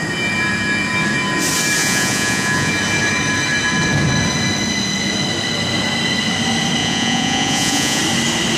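Stockholm metro train at the platform: a steady high-pitched whine over a low rumble, with a thump about three and a half seconds in and two bursts of hiss, near the start and near the end.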